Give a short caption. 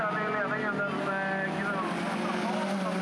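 Several folkrace cars' engines running and revving on a dirt track, their pitch rising and falling as they accelerate and lift.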